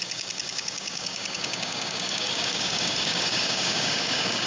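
Sun Special SL-713 industrial sewing machine stitching a zipper onto fabric. It starts at about ten stitches a second, then speeds up into a continuous run that grows louder.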